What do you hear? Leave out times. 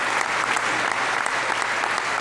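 An audience applauding: many hands clapping steadily, with single sharper claps standing out from the wash.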